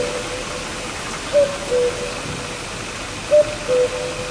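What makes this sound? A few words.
bird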